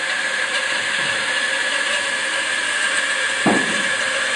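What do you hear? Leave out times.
Band saw running steadily with a constant motor whine.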